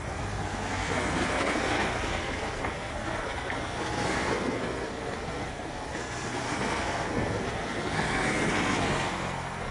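Small lake waves lapping and washing over a pebble shore, swelling and easing every two to three seconds.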